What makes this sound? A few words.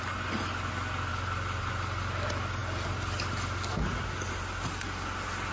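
car tailgate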